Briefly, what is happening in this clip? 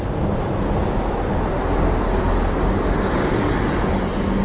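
Road traffic on a town street: a vehicle passes.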